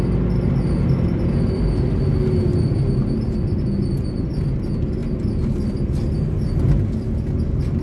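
Ford Verona with its VW AP four-cylinder engine, heard from inside the cabin while driving in traffic: a steady low engine and road rumble.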